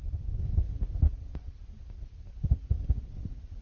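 Low, dull thumps over a rumble: the loudest comes a little past a second in, and two more come close together near three seconds.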